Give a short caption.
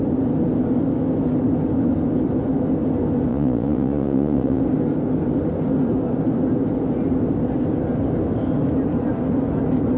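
Cabin noise of an Airbus A320-214 in flight, heard from a window seat: the steady drone of its CFM56 engines with a constant low hum under a rush of air noise.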